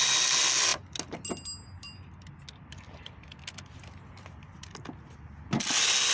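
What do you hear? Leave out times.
Cordless power tool running in bursts as it spins a socket to drive in the bolts of a driveshaft U-joint's strap clamps.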